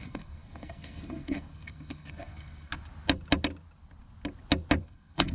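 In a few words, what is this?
hammer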